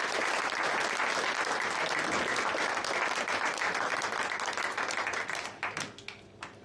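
Audience applauding: dense clapping from many hands that thins out and stops about six seconds in.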